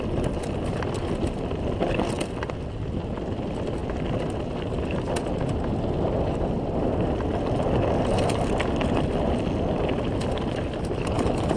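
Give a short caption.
Mountain bike rolling downhill on a dirt road: a steady rumble of knobby tyres on the dirt and gravel, with rattles and a few sharper knocks from the bike over bumps.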